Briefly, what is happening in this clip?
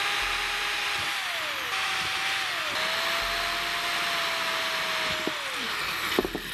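Power drill boring holes into a metal scooter deck in repeated short runs.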